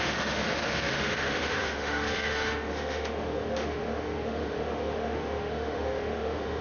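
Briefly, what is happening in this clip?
Rayco towable wood chipper running at a steady high speed, with the rough rasp of brush and branches being chipped coming and going in several spells.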